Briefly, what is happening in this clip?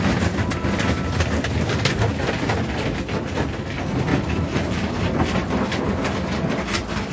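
Car wash running: a steady rushing, rumbling noise thick with irregular clicks and knocks.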